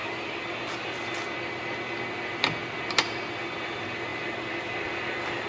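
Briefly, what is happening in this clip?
Clausing Colchester Mastiff 1400 gear-head engine lathe running, its headstock gearing and carriage feed giving a steady hum.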